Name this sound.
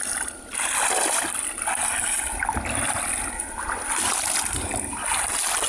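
wading water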